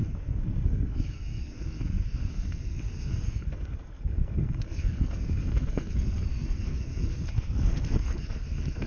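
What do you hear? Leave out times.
Bird Aeris mountain bike ridden fast down a dirt trail: a constant rumble of tyres and wind on the microphone, with frequent small knocks and rattles from the bike.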